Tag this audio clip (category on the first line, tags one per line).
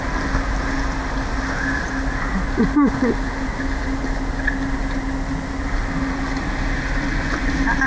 Soundscapes > Nature
alice-holt-forest
artistic-intervention
Dendrophone
field-recording
modified-soundscape
natural-soundscape
nature
raspberry-pi
sound-installation
soundscape
weather-data